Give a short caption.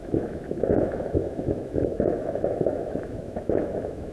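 Fireworks going off at a distance.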